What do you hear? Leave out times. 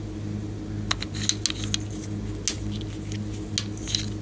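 Sporadic small clicks and taps from handling plastic glitter-glue and paint tubes and their caps over a glass tray of slime.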